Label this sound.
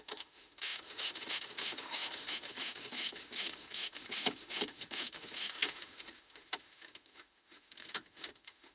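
screwdriver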